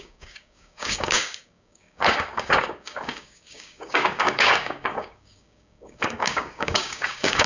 Waving around and throwing a book at different speeds. The book is a 350 page paperback called "In The Land of Invented Languages" by Arika Okrent, in case you were wondering. Recorded on my Tonor TC30 USB condenser microphone.
air, book, book-throwing, flip, flipping-pages, page, paper, paperback, sheets, throw, throwing-paper, turn, turning, waving-paper